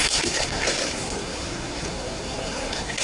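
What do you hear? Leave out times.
Shallow creek water running steadily.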